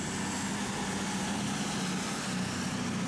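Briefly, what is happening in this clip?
A train running on rails.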